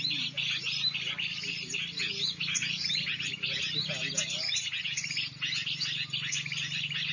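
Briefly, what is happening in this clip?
Small songbirds chirping and twittering steadily in the treetops.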